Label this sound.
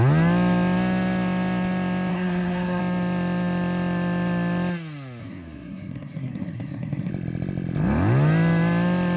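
brush cutter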